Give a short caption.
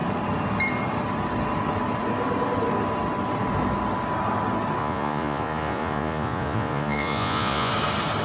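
Zeiss Contura G2 coordinate measuring machine running with a steady hum and a faint high whine as its probe head is driven by joystick.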